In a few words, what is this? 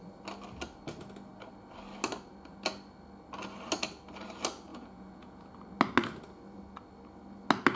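push light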